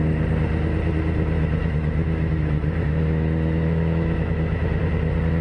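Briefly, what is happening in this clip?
Sport motorcycle engine running under the rider.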